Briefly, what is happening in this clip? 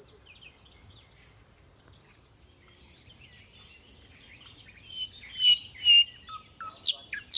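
Several birds chirping and whistling, with quick sharp whistles and twittering notes throughout.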